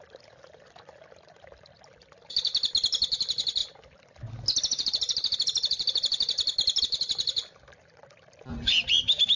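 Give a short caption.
Recorded songbird calls of the harsh, rapid kind used as masteran to train cage songbirds.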